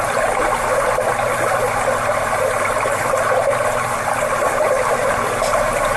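Steady, soft sound of running water.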